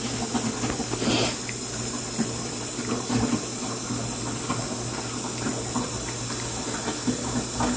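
Siamese cat eating wet cat food in gravy from a plate: a run of small, irregular wet smacks, licks and chewing clicks. There is one louder, brief burst of noise about a second in, over a steady low hum.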